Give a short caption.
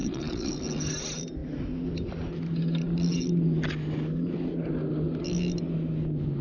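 Spinning reel being wound in against a hooked fish.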